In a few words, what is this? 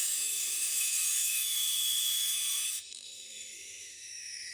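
angle grinder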